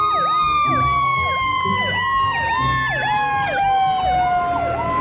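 Fire truck sirens: one long wail slides steadily down in pitch, while a second siren yelps rapidly over it, about twice a second.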